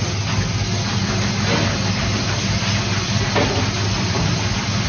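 A steady hiss over a low hum, with a few faint, irregular knocks.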